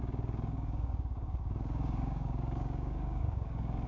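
Motorcycle engine running at low speed in slow traffic, a steady low pulsing beat.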